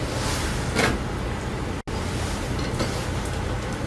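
Metal tongs clicking against a chrome wire cooling rack as bacon strips are set down: a sharp click at the start and a softer one about a second in, over a steady low room hum. The sound drops out for an instant about halfway through.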